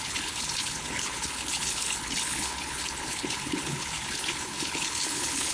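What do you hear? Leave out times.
Bathroom sink tap running steadily into the basin while a makeup brush is rubbed in a wet, soapy palm and rinsed under the stream.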